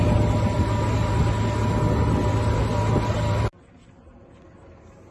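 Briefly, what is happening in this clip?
Tractor engine running loudly and steadily while the tractor is driven.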